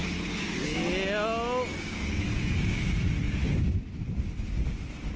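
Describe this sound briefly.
A car engine rumbling low as a lowered sedan rolls in.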